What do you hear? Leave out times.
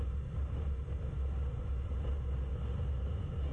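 Yamaha YZF-R3 motorcycle riding along steadily, wind rumbling over the onboard camera's microphone. The bike's 321 cc parallel-twin engine runs at a steady pitch underneath.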